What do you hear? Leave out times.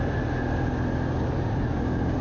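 Off-road vehicle engine running steadily at cruising speed on a dirt trail, under heavy wind and tyre noise, with a thin high whine over it.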